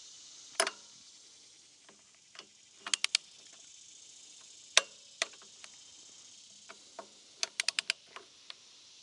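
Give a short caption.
Click-type torque wrench on the cylinder head bolts of a Kohler engine, set to 15 foot-pounds. Sharp, scattered clicks come in quick runs of three or four as the wrench ratchets, with single clicks between them as it reaches the set torque.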